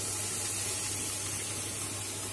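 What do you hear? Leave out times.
Cooked dal poured from a pressure-cooker pot into a hot kadai of fried masala, sizzling and hissing as it hits the pan.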